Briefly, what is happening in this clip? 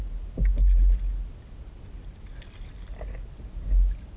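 Irregular knocks, bumps and handling noises in a Hobie kayak as a fish is fought on rod and reel and a landing net is brought into play.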